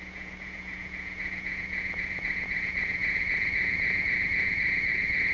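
A steady, high insect trill that grows steadily louder, over a faint low hum.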